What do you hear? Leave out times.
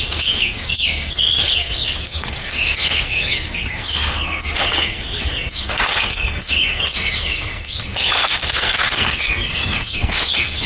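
Small birds chirping: many short, quick calls repeated throughout.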